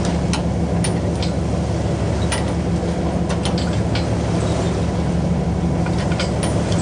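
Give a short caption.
Steady low drone of an icebreaker's engines working through sheet ice, with a few steady low hums, and many short sharp cracks and clicks scattered throughout.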